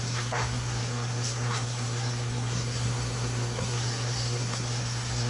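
Steady low hum of a honeybee swarm clustered in a tree, with a few short chirps and clicks, the loudest just under half a second in.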